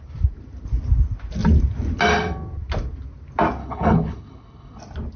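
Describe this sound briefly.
Cooked lamb shanks and potatoes being lifted out of a pot of broth onto a ceramic plate: sharp clinks against the plate, three of them loud, with liquid dripping and sloshing in between.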